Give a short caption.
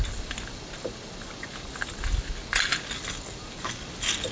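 Scattered light clicks and scrapes of a hook and lure being worked free from a bass's mouth by hand, with a few soft low knocks.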